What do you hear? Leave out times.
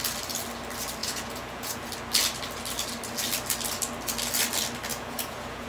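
Crinkling and rustling of a foil trading-card pack wrapper and the cards inside as the pack is handled and opened, a string of small irregular crackles over a faint steady room hum.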